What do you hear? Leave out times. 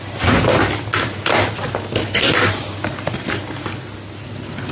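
Handling noise from unpacking an analog multimeter.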